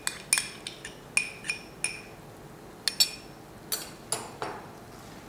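A spoon clinking against a small glass bowl as ghee is scraped out into a pot of chickpea curry: about a dozen sharp, ringing clinks at irregular spacing, close together in the first two seconds and fewer after.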